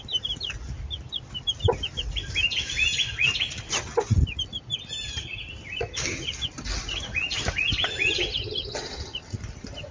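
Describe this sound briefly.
Baby chicks peeping faintly in quick runs of short, high chirps that dip in pitch, with a few lower clucks from the hen and scattered light clicks.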